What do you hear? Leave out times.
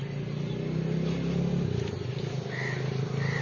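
A motor vehicle engine running steadily, its hum growing gradually louder.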